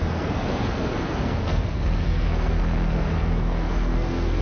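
Storm at sea in a film soundtrack: heavy waves surging and crashing over a deep, steady rumble, with a low droning tone coming in about two seconds in and holding.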